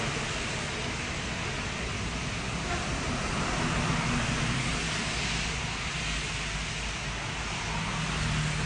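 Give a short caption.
Street traffic going by on a wet road: diesel trucks and motorcycles passing with engine hum and tyre hiss on the wet asphalt.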